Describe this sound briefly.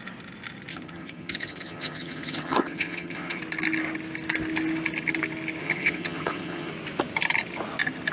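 Irregular light clicks and metal clinks of hand tools and parts being handled while ignition coil packs are fitted and bolted down.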